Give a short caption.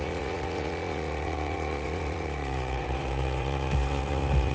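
A machine's engine running at a steady speed, its pitch wavering slowly up and down, with a thin steady high whine above it.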